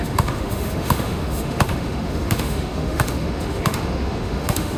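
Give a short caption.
A basketball being dribbled on a hard outdoor court.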